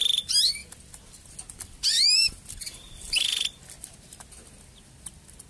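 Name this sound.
canary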